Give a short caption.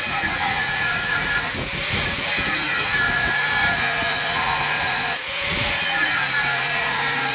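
Angle grinder with a thin cut-off disc cutting a row of notches into a steel knife blank. The motor runs on steadily and bogs under load in each cut.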